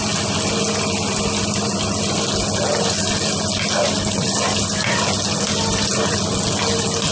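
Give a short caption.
Grated carrot frying gently in olive oil in a pan, a steady sizzle, with a few light clicks of a spatula against the pan.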